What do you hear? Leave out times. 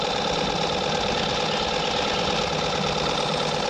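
A small motor humming steadily at an even pitch, with no change in speed.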